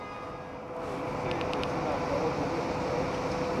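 City bus engine running with a steady whine, its noise swelling about a second in, with a few quick high ticks partway through and faint voices underneath.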